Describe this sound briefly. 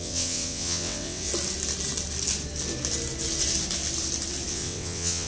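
Paper food wrapper rustling and crinkling as it is unwrapped by hand, over a low steady hum.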